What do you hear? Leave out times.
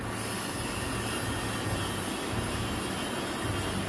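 Milling machine cutting a helical flight into a steel injection-molding screw with an end mill: a steady, continuous metal-cutting noise with thin steady tones over it and the machine's running hum beneath.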